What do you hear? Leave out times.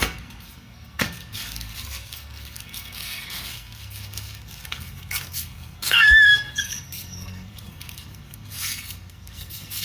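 Crackling and rustling of a foil-lined plastic packet stuck over a puppy's head as it struggles, in scattered sharp crinkles.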